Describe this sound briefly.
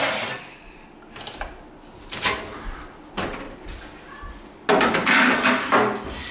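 Countertop oven's drop-down metal door being opened and handled, with knocks and clattering.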